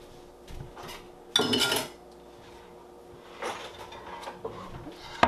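Metal pots and pans clattering and knocking, with one loud ringing clatter about one and a half seconds in and a few lighter knocks, over a faint steady hum.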